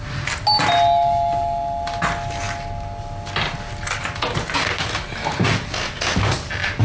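Two-note doorbell chime: a higher note, then a lower one that rings out and fades over about three and a half seconds. Scattered knocks and thumps follow near the end.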